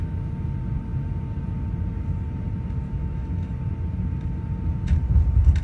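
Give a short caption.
Jet airliner taxiing, heard from inside the cabin.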